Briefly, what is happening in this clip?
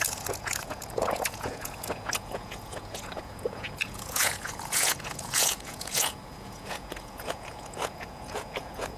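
Close-miked eating: crunching and chewing of fresh raw greens and chewy boiled offal, with wet mouth clicks.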